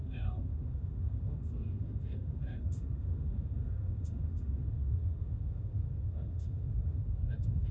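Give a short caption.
Steady low road and engine rumble inside a car's cabin at highway speed.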